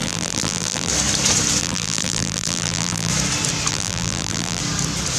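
Dry leaf litter crackling and rustling in scattered sharp clicks as macaques move over it, over a steady low hum.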